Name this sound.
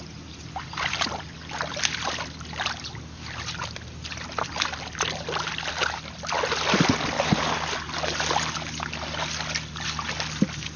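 water splashing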